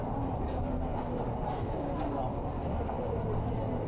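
Indoor ice rink ambience: indistinct voices over a steady low rumble, with a few faint sharp clicks.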